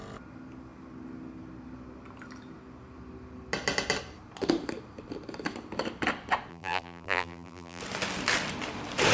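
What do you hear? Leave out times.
A run of sharp knocks and clicks from handling.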